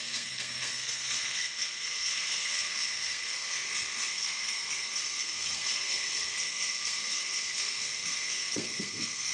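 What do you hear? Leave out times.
Large sawmill band saw running and cutting lengthwise through a timber plank: a steady, high-pitched whine and rasp, with a brief knock late on.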